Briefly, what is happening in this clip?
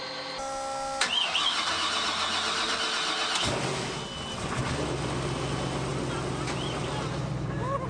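The speedboat's high-performance inboard engines starting up.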